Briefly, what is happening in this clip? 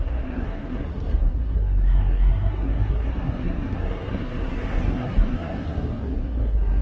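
Engine and road noise of a Hymer motorhome driving, heard inside the cab: a steady low rumble.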